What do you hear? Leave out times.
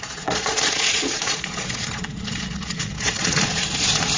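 Plastic shrink wrap being torn and crinkled off a Blu-ray case.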